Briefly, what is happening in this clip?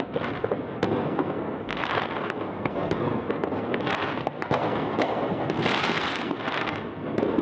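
Fireworks going off all over a city at once: a dense, constant crackle of overlapping pops and bangs.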